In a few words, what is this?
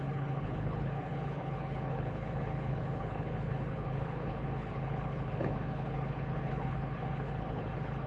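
backhoe engine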